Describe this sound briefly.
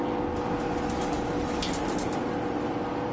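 Interior sound of a Gillig Advantage transit bus under way: its Cummins ISM diesel engine and Voith D864.5 automatic transmission running with a steady whine over road rumble. A few light rattles are heard from the cabin.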